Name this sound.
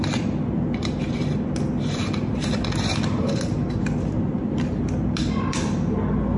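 handling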